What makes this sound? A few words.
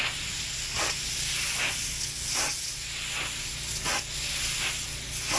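pressure washer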